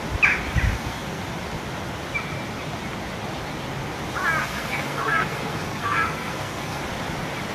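Hooded crow calling: one short call about half a second in, then three quick runs of short repeated notes between four and a half and six and a half seconds in, over a steady background hiss.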